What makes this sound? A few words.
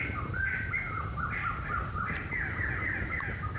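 animal calls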